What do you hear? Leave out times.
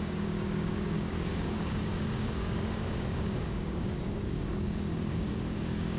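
Single-cylinder four-stroke Briggs & Stratton Animal engine of a caged racing kart running at high revs, heard on board, holding a nearly constant pitch under steady throttle with a hiss of wind and tyres over it.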